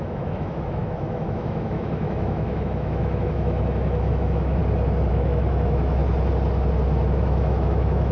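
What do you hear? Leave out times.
Kenworth W900L semi truck's diesel engine running steadily at road speed, with tyre and road noise.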